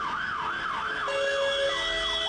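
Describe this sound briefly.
Sirens of several UK fire engines sounding together on an emergency response.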